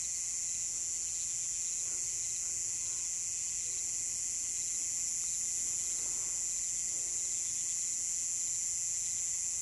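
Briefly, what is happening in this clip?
Steady high-pitched chorus of insects trilling without a break.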